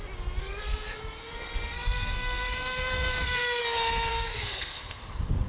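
Kyosho FW-05 nitro RC car's glow engine at full throttle, its high pitch rising over the first couple of seconds, holding, then dropping away about four and a half seconds in. The engine is set to run a little rich.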